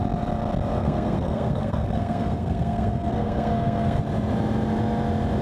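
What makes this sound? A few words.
motorcycle engine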